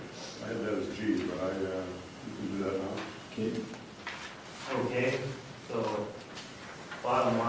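Speech only: people talking in a meeting room.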